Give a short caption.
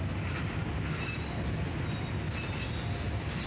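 Passenger coaches rolling past close by, with a steady rumble and clatter of wheels on rail.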